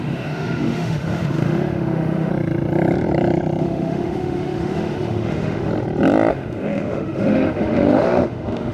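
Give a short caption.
Pit bike engines revving on a dirt track: small single-cylinder engines rising and falling in pitch as the riders open and close the throttle.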